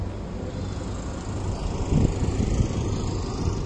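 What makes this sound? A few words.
ambience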